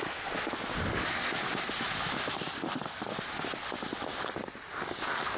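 Footsteps crunching in snow, an irregular run of crisp crunches, with wind buffeting the microphone.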